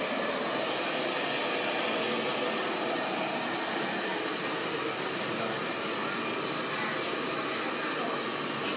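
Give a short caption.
Handheld hair dryer running steadily: a constant rush of air with a faint steady whine, unchanged throughout.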